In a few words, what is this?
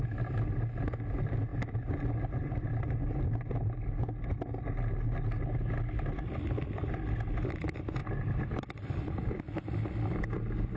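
microlight engine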